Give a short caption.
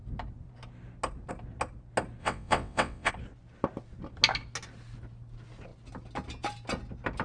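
Repeated hammer blows from a 3 to 4 pound hammer on a small chisel wedged between the half shaft flange and the transaxle flange, driving apart flanges stuck together by corrosion.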